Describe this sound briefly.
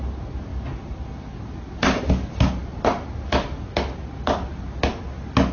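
A cat's paw slapping against a person's open palm in a high-five game.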